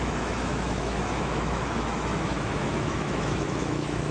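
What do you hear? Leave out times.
Steady motor-vehicle noise, a continuous even rumble with a low hum underneath.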